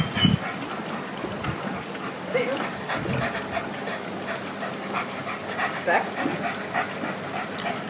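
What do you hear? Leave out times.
A German Shepherd panting faintly as it trots at heel, with a few light clicks and small sounds mixed in.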